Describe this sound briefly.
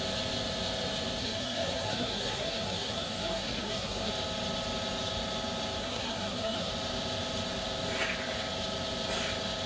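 Powder coating equipment running while the electrostatic gun sprays powder: a steady machine drone with several held hum tones under a rush of moving air.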